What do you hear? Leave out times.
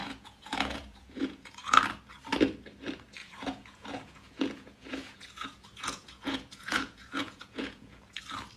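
Frozen violet ice bars being bitten and chewed close to the microphone.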